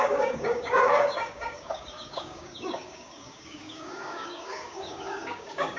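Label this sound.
chicken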